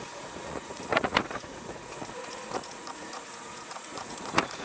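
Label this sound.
hand tools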